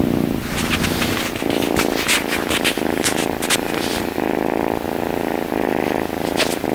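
Kitten purring faintly and steadily, the purr coming in waves about a second long, with a few faint clicks.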